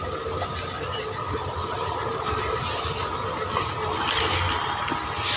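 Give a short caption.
Backpack sprayer nozzle hissing steadily as it mists chili plants, with a faint steady hum underneath.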